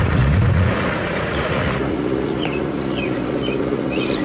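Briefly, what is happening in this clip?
Outdoor camcorder sound.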